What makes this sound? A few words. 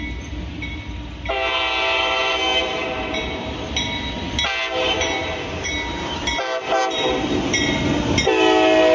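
train horn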